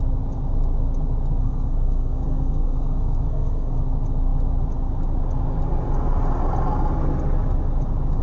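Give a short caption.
Steady engine and road noise of a moving car heard from inside, with faint ticking at an even pace.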